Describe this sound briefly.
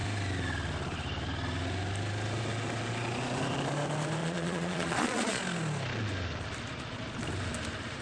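Kawasaki Ninja 650R's parallel-twin motorcycle engine under way.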